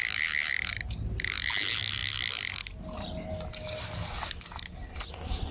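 Spinning reel whirring in a fast pulsing run for about three seconds while a hooked carp is played on a light rod, then a few light clicks.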